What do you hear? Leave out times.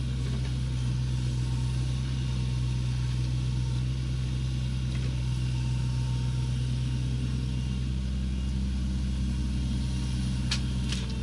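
Steady diesel engine drone of a compact hydraulic excavator working close by as it loads waste soil into a dump truck bed.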